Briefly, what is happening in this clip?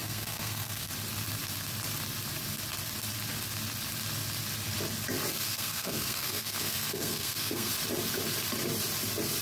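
Squid and shrimp frying in curry paste in a non-stick wok: a steady sizzle, with a wooden spatula scraping and knocking against the pan as they are stirred.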